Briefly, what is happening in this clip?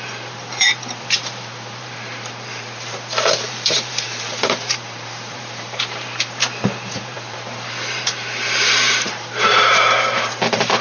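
Metal teaspoon clinking against a glass mug of tea as sugar is spooned in and stirred, in scattered taps and clinks.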